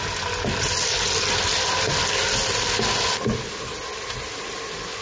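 Sliced onions sizzling as they fry in hot oil in a metal pressure cooker, browning toward golden. The sizzle grows louder from about a second in for two and a half seconds, with a few knocks of a wooden spoon on the pot as the onions are stirred, then settles to a quieter steady sizzle.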